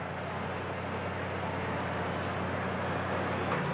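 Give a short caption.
Super Stock pulling tractor's alcohol-burning engine running at full power under load as it pulls the sled, a steady drone that slowly grows louder.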